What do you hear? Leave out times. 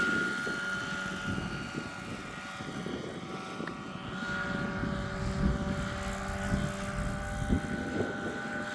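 Large electric RC scale helicopter of a Lockheed XH-51N (2 m rotor) flying: the whine of its electric drive over the beat of the rotor blades.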